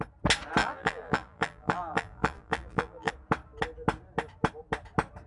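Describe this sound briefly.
Hand hammer forging a hot steel chopper (boti) blade held in tongs on a steel anvil.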